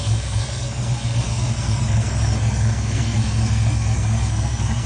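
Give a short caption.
Late-1970s full-size Ford Bronco's V8 idling steadily with the hood open.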